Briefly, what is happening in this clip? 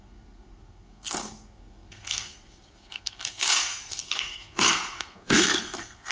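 Small hard plastic toys being handled and snapped open by hand. It is an irregular run of sharp clicks and taps.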